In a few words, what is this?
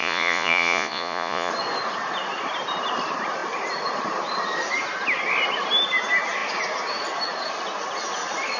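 birds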